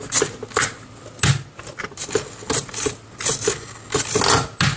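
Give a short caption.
Handling noise: irregular short clicks and rustles as small plastic parts and wires of a homemade radio-controlled toy tractor are handled.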